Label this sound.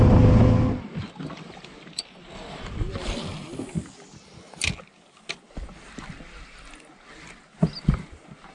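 boat motor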